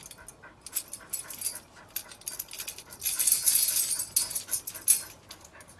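Tambourine jingles rattling in uneven bursts as a spaniel grabs and tugs the tambourine in its mouth, with a dog panting. The rattling is busiest around the middle.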